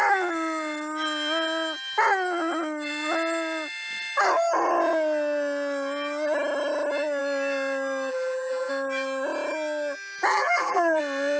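Yellow Labrador retriever howling in long drawn-out notes, each starting with a rise in pitch, in several runs with short breaks between them.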